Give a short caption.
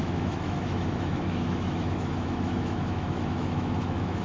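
Diesel-hauled passenger train rolling slowly past: a steady low engine hum from the EMD F7A locomotive under the rumble and clatter of bi-level coaches' wheels on the rails.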